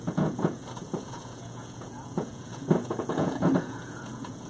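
Thick rustic wire being bent by hand into a U: a scatter of light, irregular clicks and scrapes.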